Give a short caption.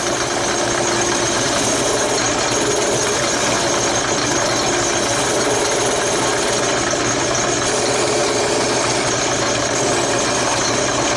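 Drill press spinning a sanding drum as the edge of a wooden template is held against it: a loud, steady sanding noise over the motor's hum.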